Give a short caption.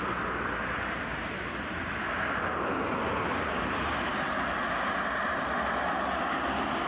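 Airbus A320 jet engines at takeoff thrust during the takeoff roll: a steady rushing jet noise that grows louder as the airliner comes closer.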